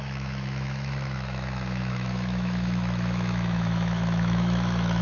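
Modified, turbocharged four-cylinder John Deere tractor engine running hard under heavy load as it drags a weight through sand. A steady deep drone that slowly gets louder.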